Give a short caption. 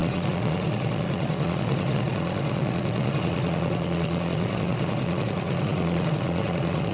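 1942 Farmall M tractor's four-cylinder engine running steadily at an even, low speed.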